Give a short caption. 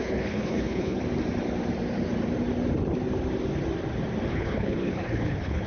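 Queued cars and a pickup truck creeping through a roundabout, their engines running at low speed in a steady traffic hum.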